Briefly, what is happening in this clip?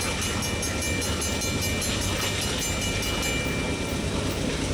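Freight train led by a GE Dash 9-40CW diesel locomotive approaching and passing with a steady low rumble.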